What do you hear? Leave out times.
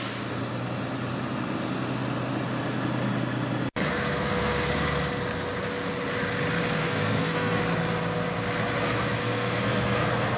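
Diesel semi trucks running under load as they pull away and drive past.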